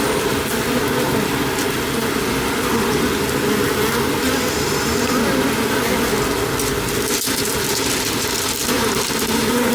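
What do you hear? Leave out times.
A colony of Japanese honey bees humming steadily, the dense buzz of many wings from the clustered bees.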